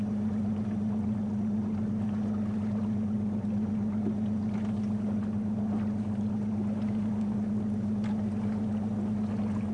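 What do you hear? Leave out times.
Motorboat engine running steadily, heard on board.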